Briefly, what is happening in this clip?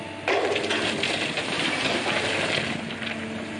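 Liebherr excavator running with a steady hum.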